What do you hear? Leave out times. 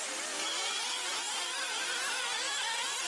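Several nitro RC buggies' small two-stroke glow engines running at once, their high-pitched whines overlapping and constantly rising and falling as the cars accelerate and back off around the track.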